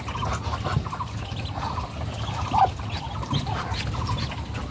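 Newly hatched Muscovy ducklings peeping faintly in the nest, with one louder call about halfway through.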